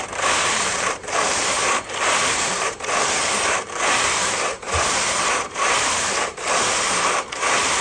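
Brother KH-950i knitting machine carriage being pushed back and forth across the needle bed, knitting Fair Isle rows: a rasping slide for each pass with a brief pause at each turn, about one pass a second.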